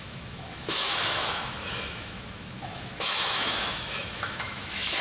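A man breathing out hard with each press of heavy dumbbells on an incline bench: three sharp, hissing exhales about two seconds apart, the last one the longest and loudest as the set nears failure.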